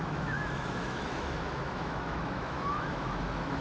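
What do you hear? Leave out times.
Boeing 777-300ER's twin GE90 turbofans on climb-out: a steady, distant jet roar that grows gradually louder as the airliner comes overhead. A few short bird chirps sound over it.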